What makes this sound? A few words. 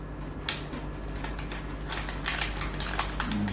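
snack packet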